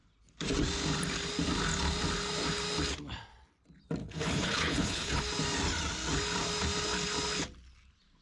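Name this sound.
drill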